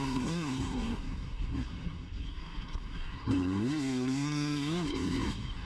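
Husqvarna enduro motorcycle engine revving hard as it is ridden, its pitch climbing and dropping with the throttle. The revs fall away for about two seconds after the first second, then climb again and ease off near the end.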